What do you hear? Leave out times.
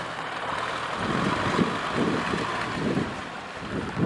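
Kubota farm tractor's diesel engine running steadily as it pulls a disc plough through deep flooded mud, its pitch wavering slightly.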